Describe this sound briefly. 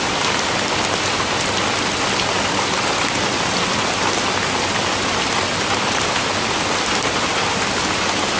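Heavy rain falling steadily on a window, with a heater humming faintly underneath.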